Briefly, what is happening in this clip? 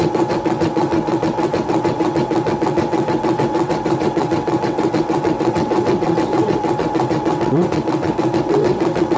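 YOKO portable computerized embroidery machine stitching steadily: a rapid, even needle rhythm over a constant motor hum.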